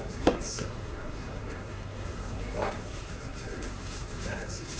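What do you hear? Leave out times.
Trading cards being thumbed through by hand: soft sliding and flicking of card stock, with a few light clicks, over a steady low electrical hum.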